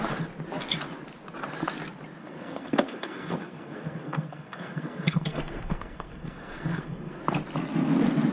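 Footsteps crunching over rubble and loose ground, with irregular clicks and rustles of the player's gear as he walks, thickening into a steadier rustle near the end.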